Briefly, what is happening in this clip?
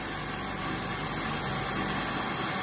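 Vertical knee mill's spindle running with a half-inch carbide end mill taking a light spring pass along a keyway slot in 1018 steel, over a steady hiss from the mist coolant nozzle. The sound slowly grows louder.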